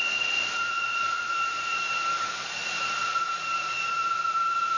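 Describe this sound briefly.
Bench-top electric motor and generator rig running at speed.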